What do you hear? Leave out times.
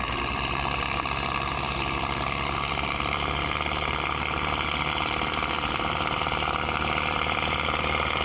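Diesel engines of several Belarus MTZ tractors, chained in tandem, running steadily under load as they haul a heavily loaded sugarcane trolley, growing slowly louder as they come close.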